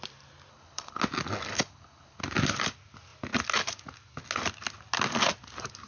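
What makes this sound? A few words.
packing tape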